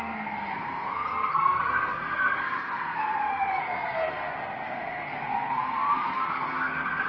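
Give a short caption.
Fire engine siren wailing.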